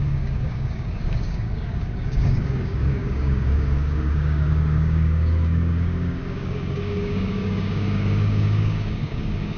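Bus engine running with road noise, heard from inside the bus as it drives, the engine note shifting pitch a few times.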